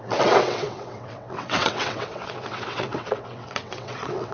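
Paper and a cardboard shipping box packed with foam packing peanuts being handled, rustling and crinkling, with the loudest rustle about half a second in and small scattered rustles and ticks after.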